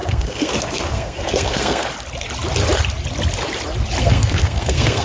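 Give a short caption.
Small wind-driven waves lapping and splashing irregularly against the rocky shore of a reservoir.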